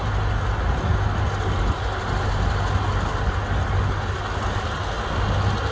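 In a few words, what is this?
tractor engine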